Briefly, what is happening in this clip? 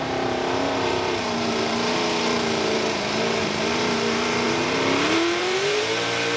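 V8 engine of a modified pulling tractor running hard under load as it drags the weight sled.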